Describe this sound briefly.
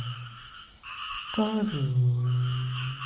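A chorus of frogs calling steadily in pulsing runs through the night air.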